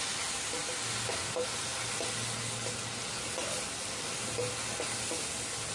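Ground onion, garlic and ginger paste sizzling in hot oil in a non-stick kadai while a steel ladle stirs it, knocking against the pan about ten times at an uneven pace, each knock ringing briefly. This is the masala being fried (bhuna).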